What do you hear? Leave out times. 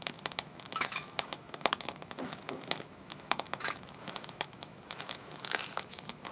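Split kindling burning in a stainless-steel secondary-combustion wood stove, crackling and popping irregularly with many sharp snaps.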